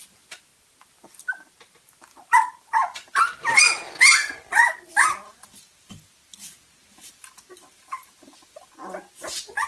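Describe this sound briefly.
Two-week-old puppies whimpering and squealing in quick strings of short, high-pitched cries, in three bouts with pauses between.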